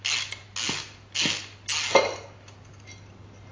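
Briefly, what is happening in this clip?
Hand ratchet with a socket and extension backing out an engine-mount bolt.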